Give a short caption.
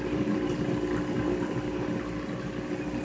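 Reef aquarium pumps running with a steady low hum, over the wash and bubbling of circulating water.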